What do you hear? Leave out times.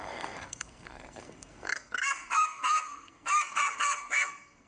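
Crow giving two quick runs of about four short, clipped "wan wan" calls each: the crow's imitation of a dog's bark. Light clicks of the dog chewing a wooden stick sound underneath before the calls.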